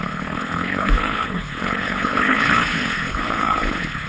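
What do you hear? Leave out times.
Motocross dirt bike engine heard from on the bike.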